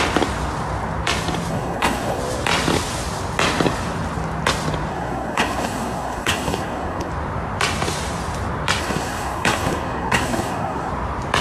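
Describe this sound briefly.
Skycrafter Thermo Shock firework firing.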